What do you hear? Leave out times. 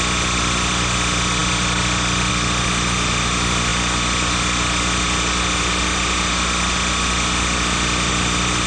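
A steady hum and hiss with several fixed tones, unchanging throughout. It is noise from the transfer, not from the scene.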